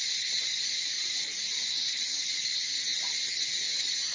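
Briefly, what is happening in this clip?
Insect chorus droning steadily at a high pitch, with a few faint short sounds beneath it.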